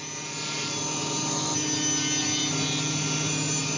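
SawStop cabinet table saw ripping a sheet of 3/4-inch birch plywood. A steady motor hum runs under the hiss of the blade cutting, which builds over the first second as the sheet is pushed into the blade.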